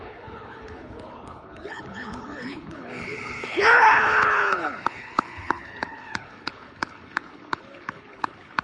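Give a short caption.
Gym crowd noise.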